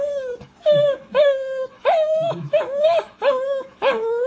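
Small dog whining and crying in a string of about seven short cries, each flicking up and then held briefly at one pitch: insistent attention-seeking "talking" at her owners because she wants them to come to bed.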